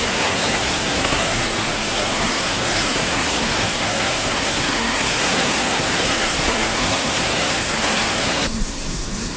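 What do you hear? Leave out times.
Waterfall rushing steadily as water pours over rock ledges and plunges into a pool.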